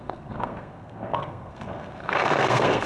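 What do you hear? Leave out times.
Handling noises.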